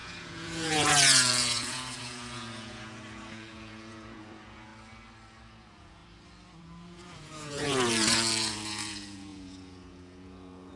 Silverstone Circuit, Towcester, UK - british motorcycle grand prix 2019 ... moto grand prix ... fp2 ...
british motorcycle grand prix 2019 ... moto grand prix ... free practice two ... maggotts ... lavalier mics clipped to bag ... background noise ...
August 2019